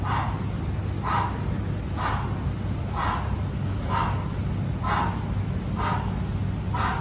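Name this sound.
breathing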